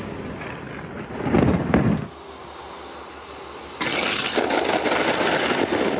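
Thunderstorm recorded on a phone. A loud crack and rumble of thunder comes about one and a half seconds in and cuts off abruptly. A second loud rushing burst of storm noise starts suddenly about three and a half seconds in.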